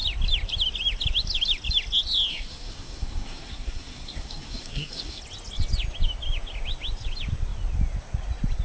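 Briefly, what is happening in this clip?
A songbird singing four phrases of rapid, jumbled notes, the last one the longest, over the low rumble and irregular thumps of wind buffeting the microphone.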